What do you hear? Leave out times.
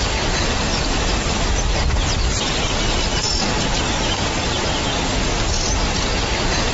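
Open-air meadow ambience: small birds chirping and calling again and again, with a low rumble of wind on the microphone that swells in gusts.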